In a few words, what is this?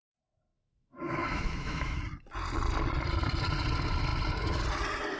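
bear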